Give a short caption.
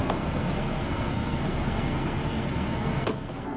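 Steady rumbling kitchen background noise, with a few sharp clinks of metal utensils against a pot and bowl.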